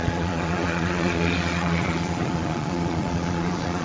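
A steady, low engine drone with a constant hum.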